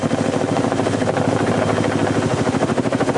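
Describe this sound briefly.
Tandem-rotor heavy-lift helicopter hovering low overhead: a steady, rapid rotor chop with a thin high turbine whine above it.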